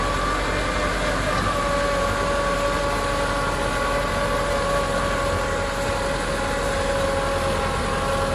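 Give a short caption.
Kubota tractor's diesel engine running steadily under load while pulling a disc harrow through dry soil, with a steady whine held over the engine noise.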